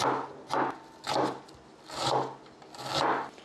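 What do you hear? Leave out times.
Kitchen knife chopping half an onion on a wooden cutting board: faint slicing.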